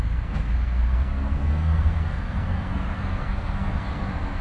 container terminal, Ljubljana - loading, vehicle at work
a specialized vehicle is moving containers from a train to a vans
(Sony PCM D50, DPA4060)